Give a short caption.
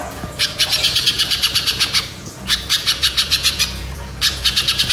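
Little spiderhunter calling.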